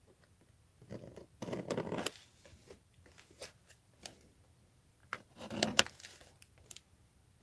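Handling noises of a small cardboard box: rustling and scraping in two short spells, with scattered sharp clicks, as the box is turned in the hands and small scissors are worked at its tape seal.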